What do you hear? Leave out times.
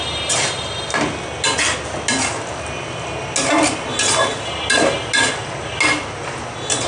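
A spoon scraping and knocking against an aluminium karahi as raw beef chunks are stirred into fried spice paste (masala). There are irregular knocks, some with a brief metallic ring, over a steady low sizzle.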